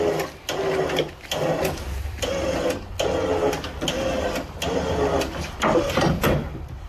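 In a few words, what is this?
hoist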